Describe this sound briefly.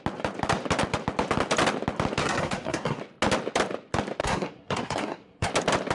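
Rapid gunfire from several M4-pattern carbines shooting at once: dense, overlapping shots in strings with short pauses.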